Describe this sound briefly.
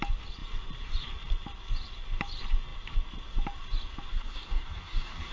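Bicycle rolling over paving stones: a steady low rumble from the tyres, with irregular sharp clicks and knocks as the bike jolts over the joints.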